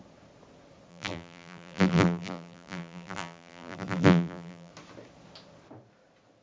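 Doors of a small plastic wardrobe cabinet being handled and shut: a series of light plastic clacks and knocks, with two busier clusters about one and a half and three and a half seconds in, the second the loudest.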